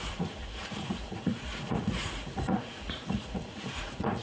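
A hand squeezing and working flour and water into a stiff dumpling dough in a glass bowl: soft squishing and rubbing, with a few sharp knocks against the glass, three of them louder.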